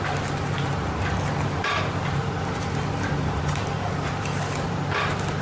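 Wired ribbon rustling and crinkling as the loops of a bow are fluffed and arranged by hand. A sharper crinkle or tap comes about one and a half seconds in and another about four and a half seconds in, over a steady low hum.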